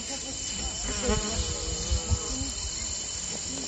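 Steady, high-pitched insect chorus, with faint distant voices about a second in.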